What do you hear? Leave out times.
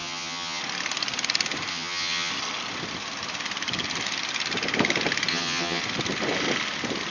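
Waves breaking and washing up a beach, a steady rushing noise.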